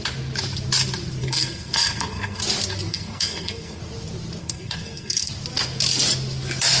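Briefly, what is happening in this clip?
Ratchet wrench on a socket extension clicking as a bolt is worked under the engine.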